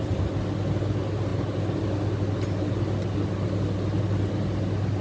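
Steady low machine hum with a light hiss, like a fan or motor running, and two faint clicks in the middle.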